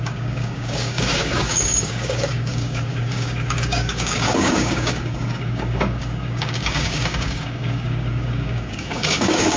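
Coin pusher arcade machine running: scattered clinks of coins and tokens over a steady low hum, with one louder clank about four and a half seconds in.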